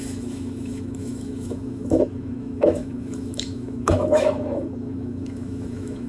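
A metal spoon knocking and scraping in a bowl of oatmeal: a few sharp knocks, the loudest about two and a half seconds in, then a short run of scraping knocks as it scoops, over a steady low hum.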